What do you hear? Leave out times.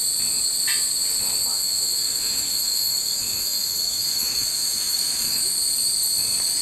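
Many Japanese fūrin wind chimes ringing with short high notes, over a steady high-pitched drone.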